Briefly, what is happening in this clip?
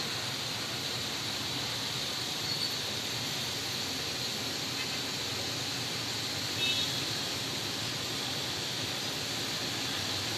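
Steady street traffic noise with several short car horn toots.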